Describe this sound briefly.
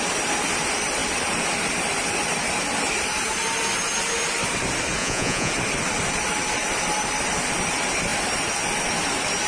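A corded handheld electric power tool runs steadily with a motor whine as it is worked along the gypsum plaster at the ceiling line.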